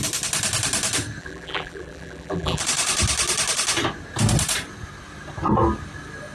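Gas cooker's spark igniter ticking rapidly, about a dozen clicks a second, in two spells of over a second each as the burner is lit; a few single knocks follow.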